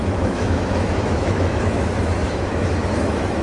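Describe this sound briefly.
Double-stack intermodal container train's well cars rolling past: a steady rumble and clatter of steel wheels on the rails.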